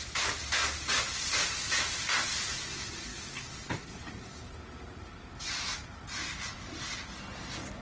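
Rhythmic sizzling hiss of flux and molten tin as a rag is wiped across the inside of a hot copper pan during tinning, about two or three strokes a second for the first couple of seconds, then quieter, with a few fainter strokes later on.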